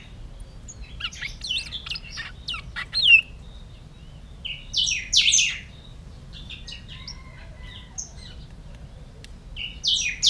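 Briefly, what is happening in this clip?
A caged, hand-reared pica hueso singing.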